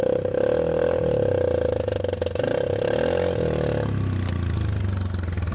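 A quad's single-cylinder engine running, with a rough buzzing upper note that drops away about four seconds in, leaving the lower steady running note.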